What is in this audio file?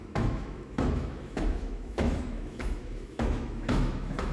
Sound effects > Human sounds and actions
FEETHmn-Samsung Galaxy Smartphone Walking Upstairs, Reverberant Hallway, Looped Nicholas Judy TDC
Someone walking upstairs in a reverberant hallway. Looped.